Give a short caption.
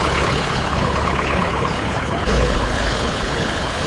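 Steady outdoor noise of road traffic.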